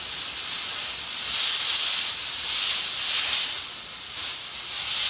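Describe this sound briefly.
Airbrush spraying paint: a hiss of compressed air that swells and eases as the trigger is worked.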